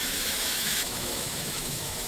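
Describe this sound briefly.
Giant takoyaki batter and cheese frying in a hot cast-iron takoyaki griddle.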